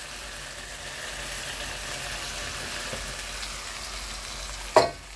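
Chopped onion, tomato and vegetables sizzling steadily in oil in a stainless steel wok over a gas flame. A single sharp knock sounds about four and a half seconds in.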